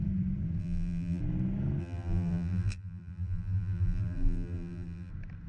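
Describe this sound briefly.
Audi TT 3.2's VR6 engine revving through a Cobra Sport resonated stainless-steel cat-back exhaust. The pitch climbs.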